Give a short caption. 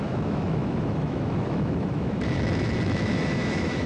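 Engine and propeller of a two-seat powered hang glider (ultralight trike) running steadily in flight, heard from on board over the rush of air.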